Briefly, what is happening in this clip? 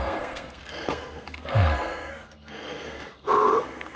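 Mountain biker breathing hard from the effort of riding.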